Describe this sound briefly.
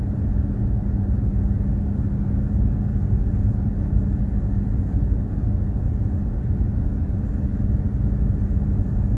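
Container ship under way, heard aboard: a steady low rumble with a constant hum from the engine and hull vibration.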